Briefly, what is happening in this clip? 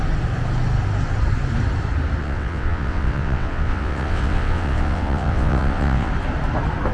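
Town street traffic noise.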